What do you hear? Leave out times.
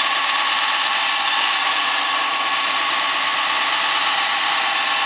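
Belt grinder running a coarse 36-grit belt, grinding a steel knife blank to hog off material while profiling the blade.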